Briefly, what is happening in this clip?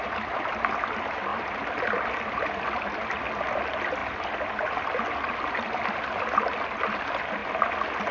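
Shallow rocky stream running steadily, water splashing and gurgling over and between boulders in small cascades.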